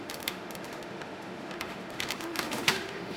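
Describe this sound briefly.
Plastic speed-cube pieces clicking as edge and corner pieces are fitted and snapped onto the cube's core: irregular sharp clicks, a few at a time, scattered throughout.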